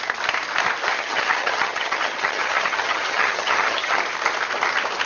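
Audience applauding: many hands clapping in a dense patter that dies down near the end.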